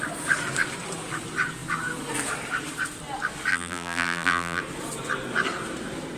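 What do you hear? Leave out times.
Domestic ducks quacking in a quick series of short, repeated quacks.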